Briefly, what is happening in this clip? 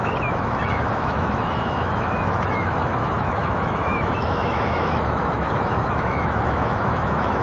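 Lakeshore ambience: a steady wash of wind and lapping lake water, with birds calling briefly now and then.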